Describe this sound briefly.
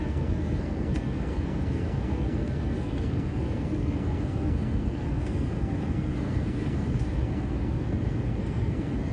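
Steady roar inside the cabin of an Airbus A320-233 in flight, from its IAE V2500 turbofan engines and the airflow, deep and even throughout.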